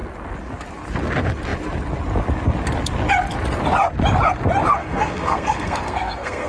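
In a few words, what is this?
dog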